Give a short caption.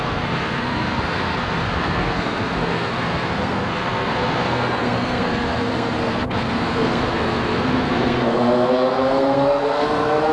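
CART Indy cars running on a wet track: a steady hiss of spray and engine noise.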